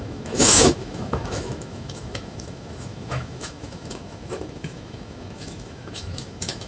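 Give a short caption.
Close-up eating sounds of a person eating Maggi instant noodles.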